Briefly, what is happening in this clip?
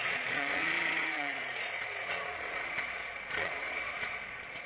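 A loud power tool running in two long stretches.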